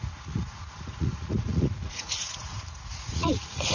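Low bumps and rustling of a hand-held phone being carried through garden plants, with a rising hiss of brushing or rustling leaves in the second half. A short call that falls in pitch comes near the end.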